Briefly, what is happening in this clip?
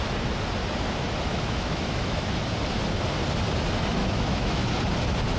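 Ocean surf breaking on rocks and washing through a tide pool: a steady rushing of water.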